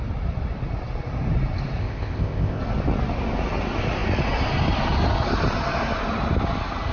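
City bus driving past close by and pulling away: its engine and tyre noise swell about three and a half seconds in, peak, and fade, over a steady low rumble of street traffic.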